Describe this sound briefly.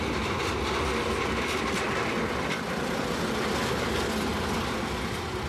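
Diesel railcar approaching along the track.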